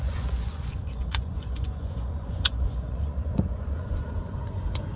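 A low steady rumble, with a few sharp clicks scattered through it as weighted-vest buckles and straps are fastened.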